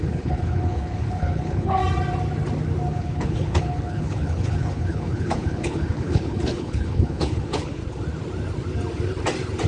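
Passenger train rolling slowly over a junction, heard from an open coach window: a steady rumble with wheels clicking over rail joints and short high squeals as it takes the right-hand curve.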